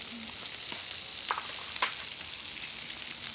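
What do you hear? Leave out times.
Sausages sizzling on a charcoal grill.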